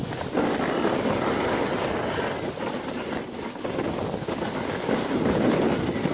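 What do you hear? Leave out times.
Sledge sliding fast down a snow run.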